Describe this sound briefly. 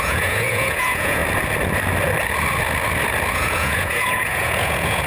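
Onboard sound of an electric RC car racing on a track: wind and tyre noise with the brushless motor's whine rising and falling as it speeds up and slows.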